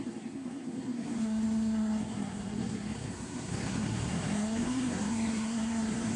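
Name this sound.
car engine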